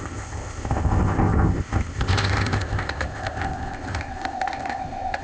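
Typhoon-force wind gusting against the microphone with driving rain, a low rumbling roar with scattered spatters. A little past halfway a fire engine's siren starts, one steady wail that rises slightly and holds.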